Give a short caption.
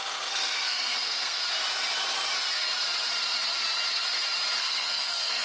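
Handheld angle grinder running steadily against a rusted steel truck frame, a constant motor whine over the scraping of the disc on the metal.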